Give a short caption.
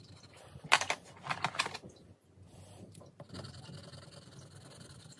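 Shuttle Art colored pencil scratching on paper as swatch boxes are shaded in.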